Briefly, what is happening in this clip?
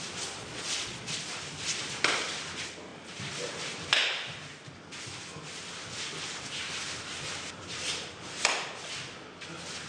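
Sumo practice.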